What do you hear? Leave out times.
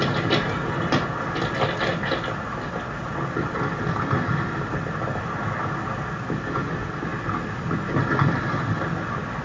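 Fireworks display heard from a distance.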